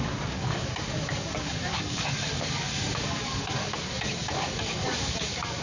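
Metal spatula scraping and clinking against a large iron frying pan as fried noodles sizzle on it: repeated sharp clinks over a steady hiss.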